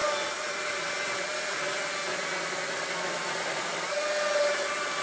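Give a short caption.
Battery-powered Stihl chainsaw running at full speed as it rips lengthwise along a log.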